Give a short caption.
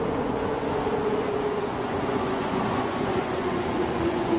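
Alstom NS-93 rubber-tyred metro train heard from inside the car, slowing down: steady running rumble with the traction drive's whine falling steadily in pitch as the train brakes into a station.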